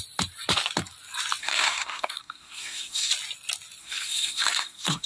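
Footsteps and movement crunching through dry grass and dead leaves: scattered sharp crackles, several in the first second and again near the end, with faint rustling between.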